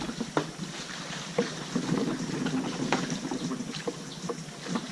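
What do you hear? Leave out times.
Kayak being paddled through water: paddle strokes with splashes and many small knocks and drips.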